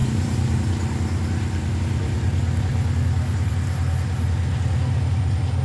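Diesel-electric locomotive's engine giving a steady, deep rumbling drone as the train approaches along the line.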